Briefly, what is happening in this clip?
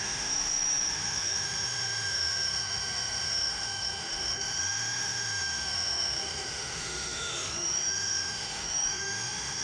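Electric drill held in a StrongArm magnetic drill base, boring into the steel of a thin-skinned gun safe.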